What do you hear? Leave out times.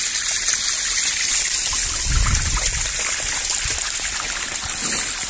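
Waterfall water trickling and splashing down rock.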